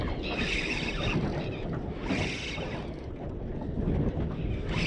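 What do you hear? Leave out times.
Wind buffeting the microphone over water lapping against a small aluminium boat.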